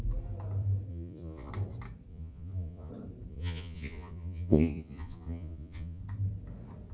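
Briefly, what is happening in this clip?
Scattered light clicks and taps of multimeter probe tips and fingers on a circuit board.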